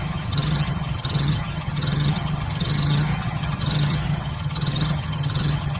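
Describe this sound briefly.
Hero Splendor Plus's 100cc single-cylinder four-stroke engine running steadily, with the crank noise that the mechanic blames on wear in the crank's pin and engine bearings.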